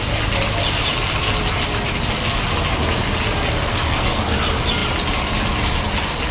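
Steady outdoor background noise with a low rumble, and a few faint, short, high bird chirps.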